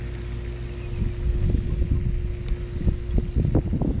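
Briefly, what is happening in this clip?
Wind buffeting the microphone in gusts over a steady low hum, with a few faint ticks.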